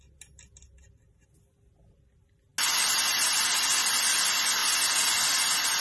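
A few light metallic clicks as an old steel bolt is set in a bench vice. About two and a half seconds in, a wire cup brush on a corded electric drill starts scouring the bolt head to clean it up. It makes a loud, steady hissing scrub with a faint motor whine, and it cuts off abruptly at the end.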